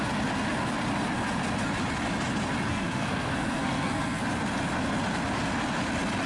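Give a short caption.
Coke train's hopper cars rolling past with steady wheel-on-rail noise.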